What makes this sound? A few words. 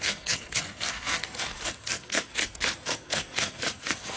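knife scraping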